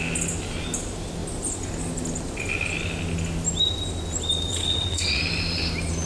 Soundscapes > Nature
Pender island birds in a forest near a dam and lake
Birds recorded in Pender island next to a lake